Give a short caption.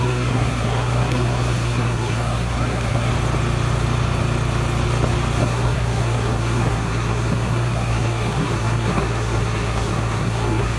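Off-road vehicle's engine running steadily at low revs while descending a rough dirt trail.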